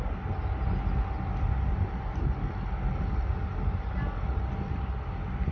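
Car driving along a road: a steady low rumble of engine and tyre noise, with a faint steady whine over it.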